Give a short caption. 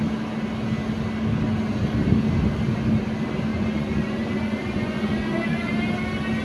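Siemens Vectron electric locomotive pulling away with its passenger train: a steady electric hum with irregular low rumbling.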